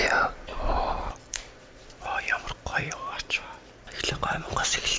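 A man whispering close to a microphone, in three short stretches with pauses between.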